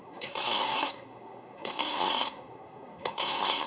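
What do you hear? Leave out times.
MIG welder laying a series of short welds on steel tubing.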